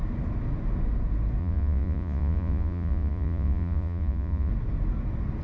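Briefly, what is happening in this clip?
A car driving steadily on the road: a continuous low rumble of tyres and engine, with no change in speed.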